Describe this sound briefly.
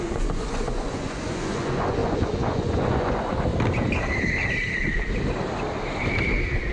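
Electric go-kart at speed: the motor whines, its pitch rising and falling with speed, under a steady rush of wind on the onboard microphone.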